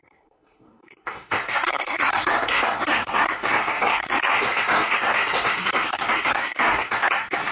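A group of people applauding, starting about a second in, with loud, dense clapping.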